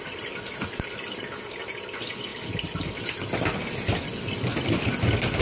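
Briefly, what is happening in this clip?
Aquarium water bubbling and trickling from a YouTube aquarium video played through a laptop's speakers.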